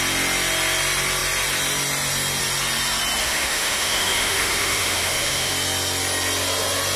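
Electric rotary polisher running steadily at a constant speed while buffing car paint.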